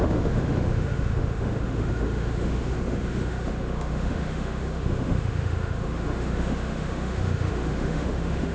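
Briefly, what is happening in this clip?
Steady city road-traffic noise with a low engine hum, heard from a moving motorcycle.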